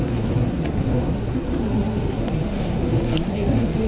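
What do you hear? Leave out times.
Wind buffeting the microphone over the steady wash of surf, with a few faint ticks.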